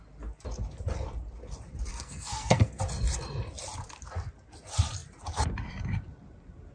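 Hands rubbing and handling a raw, spice-coated grass carp on a metal tray: irregular soft wet rubbing and rustling, with a sharper knock about two and a half seconds in.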